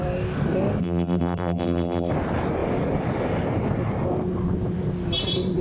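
A motorcycle engine running while it is ridden through traffic, with wind noise on the microphone. A short high-pitched beep sounds near the end.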